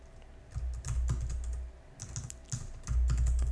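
Typing on a computer keyboard: short runs of key clicks with brief pauses between them.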